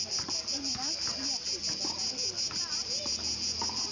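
Cicadas singing in the trees: a loud, steady, rapidly pulsing high-pitched buzz.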